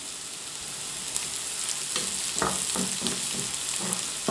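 Sliced onions and red pepper sizzling in oil and butter in a frying pan, with a spatula stirring them and knocking against the pan a few times.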